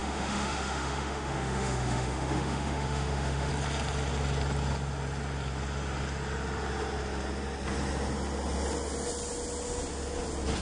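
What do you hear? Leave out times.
Diesel engine of a Bobcat T250 compact track loader idling steadily.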